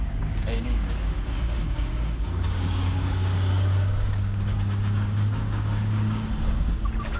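An old vehicle's engine started and running with a steady low drone that grows stronger about two and a half seconds in. It caught on the first try.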